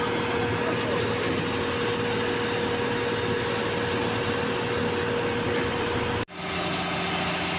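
Ready-mix concrete mixer truck and trailer-mounted concrete pump running together, a steady machine hum with a steady whine. About six and a half seconds in it breaks off abruptly and comes back as a similar hum with a lower tone.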